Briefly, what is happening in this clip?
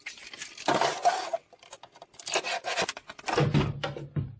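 Irregular knocks, bumps and scrapes of wood and tools being handled on a workbench.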